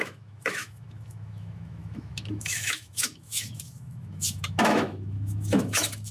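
A blue plastic-cased battery cell being pried and worked up out of a tightly packed battery box with screwdrivers: a series of irregular scrapes and clicks of plastic against plastic and metal. A low steady hum runs underneath.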